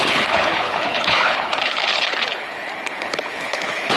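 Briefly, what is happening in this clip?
Aerial firework shells bursting.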